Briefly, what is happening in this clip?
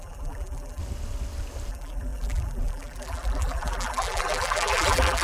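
Shallow sea water sloshing and lapping around a wading fly angler, with scattered splashes, over a steady low rumble.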